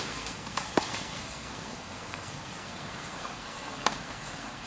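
A few sharp knocks of a tennis ball on the hard court or racket: one just after the start, a louder one about a second in, and a fainter one near four seconds, over steady outdoor background noise.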